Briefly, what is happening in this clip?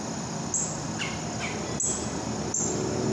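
Woodland ambience.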